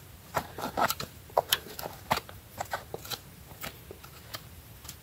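Benchmade Puukko stainless-steel knife carving a wooden stick: several faint, irregular crunching cuts as the blade takes chunks out of the wood, thinning out over the last second or so.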